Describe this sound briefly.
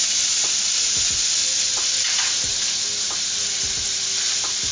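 Vegetables frying in olive oil in a pan on the stove.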